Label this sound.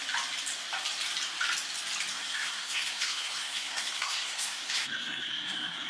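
running water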